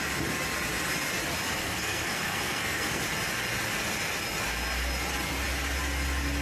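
Steady hissing, rushing machine noise, with a low hum growing stronger about four and a half seconds in.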